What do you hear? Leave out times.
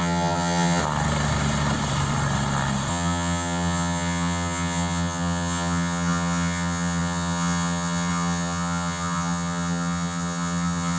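Light skid-equipped helicopter's engine and main rotor running steadily as it sets down on its skids.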